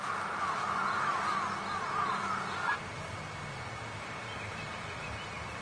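Woodland birds calling, with many short, quickly repeated chirps over a steady outdoor background, and a sharp click about two and a half seconds in. The sound cuts off abruptly near the end.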